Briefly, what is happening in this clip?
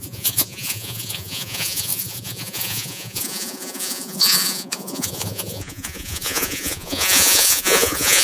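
Hands pressing and kneading clear green slime under a layer of white foam beads, giving a run of sharp crunchy, crackling squishes.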